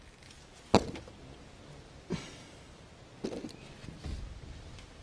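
Three sharp taps or knocks: a loud one about a second in, then two softer ones about two and three and a half seconds in.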